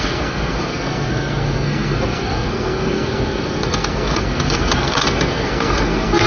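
Clicks and knocks from a National RX-5060 cassette boombox's case and cassette door being handled as the set is opened up. There is a sharp click at the start, another about four seconds in, and a few more near the end, over a steady low hum.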